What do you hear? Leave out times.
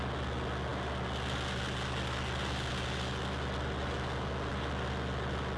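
Oliver 1955 tractor engine running steadily under heavy load, driving a Mathews MC180 stalk chopper as it shreds corn stalks.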